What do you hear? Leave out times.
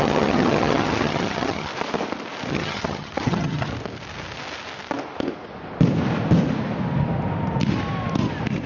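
Professional firework display: multi-shot fireworks firing and bursting in quick succession.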